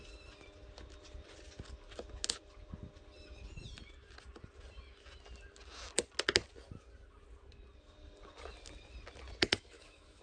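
Sharp clicks over a low steady hum: one about two and a half seconds in, a loud quick pair a little past the middle, and one near the end.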